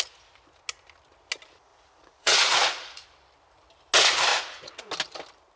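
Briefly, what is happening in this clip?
Shotgun shots at clays from hammer guns.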